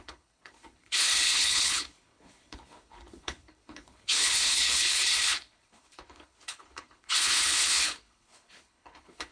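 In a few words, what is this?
drill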